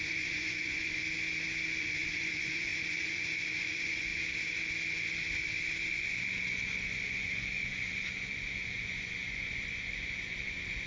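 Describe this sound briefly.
Motorboat engine running steadily at speed, with the rush and hiss of water off the hull and wake.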